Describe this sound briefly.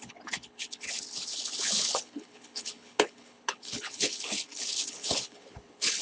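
A cardboard box being opened and a full-size football helmet lifted out by hand: scattered knocks and clicks of cardboard handling, with several rustling bursts of packing.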